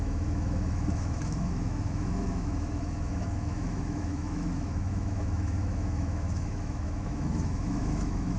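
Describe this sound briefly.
Can-Am Defender HD10 side-by-side's V-twin engine running steadily.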